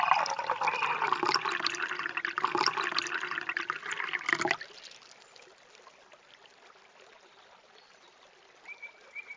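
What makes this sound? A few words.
pouring water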